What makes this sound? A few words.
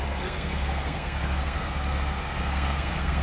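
truck engine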